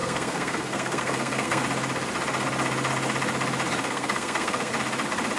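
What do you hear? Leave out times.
A tour barge's motor running steadily under way: a low hum that wavers slightly in pitch, under a steady hiss.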